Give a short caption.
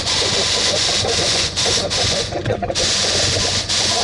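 Wagner Flexio 2000 HVLP paint sprayer running.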